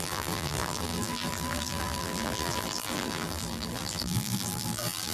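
Two eggs frying in hot oil in a steel wok, crackling and sizzling steadily. In the second half a metal ladle knocks against the wok a few times with sharp clicks as it scoops oil and breaks up the eggs.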